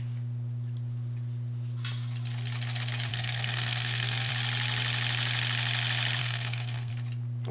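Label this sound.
sewing machine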